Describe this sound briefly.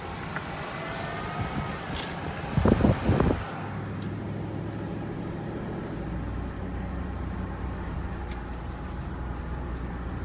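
Engine and road noise of a car driving slowly, heard from inside the cabin: a steady low rumble.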